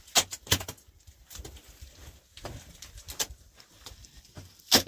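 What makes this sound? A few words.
knocks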